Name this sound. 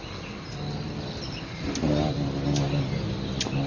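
cricket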